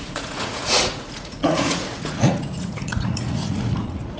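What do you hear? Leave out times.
Close-up eating sounds: wet, squishy chewing and fingers working through curry and rice, with scattered clicks and clinks against steel plates.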